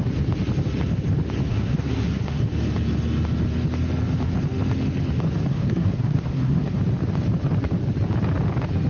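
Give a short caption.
Yamaha Ténéré 700's parallel-twin engine running under way on a dirt road, its pitch rising and falling gently with the throttle, with wind on the microphone.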